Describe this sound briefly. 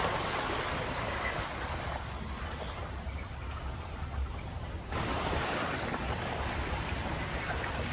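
Open safari jeep driving: a low engine and tyre rumble with wind rushing over the microphone.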